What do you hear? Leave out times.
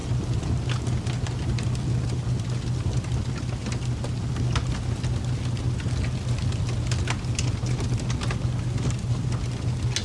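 Steady rain ambience: a constant noisy wash over a steady low rumble, with scattered sharp drop ticks.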